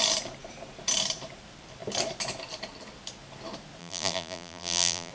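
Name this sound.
ratchet wrench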